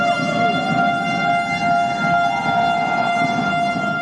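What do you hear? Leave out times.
One long, loud horn tone held steady without a break, over a background of noise from the gym.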